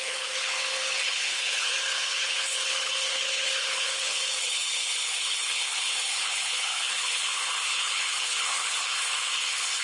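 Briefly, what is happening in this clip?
Angle grinder with a cutting disc cutting through rusted exhaust header bolts on a car's underside. The motor's pitch sags as the disc bites into the steel and recovers between cuts.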